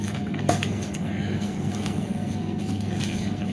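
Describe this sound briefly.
Steady low hum with a slow pulsing beat, under a few soft rustles and taps of paper note sheets being handled and swapped.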